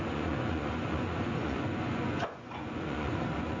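Steady rushing background noise, like a running fan, that drops away briefly about two and a half seconds in.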